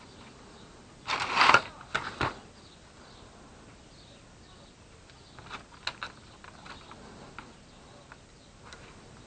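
Handling noises on a wooden workbench: a short scrape about a second in, followed by two sharp knocks. Then a cluster of small clicks around five and a half seconds in, as a charger circuit board is set down and multimeter test leads are picked up.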